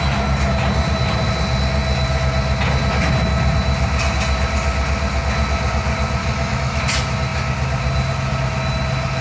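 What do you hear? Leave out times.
CN freight train of hopper cars and boxcars rolling past: a steady rumble and clatter of wheels over the rail joints.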